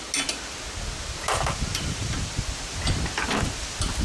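Sharp metallic clicks and knocks of a wrench working the adjustment bolts on a concrete mixer's drum bearing mount: a few separate strikes, about one and a half seconds in and again around three seconds, over a low rumble.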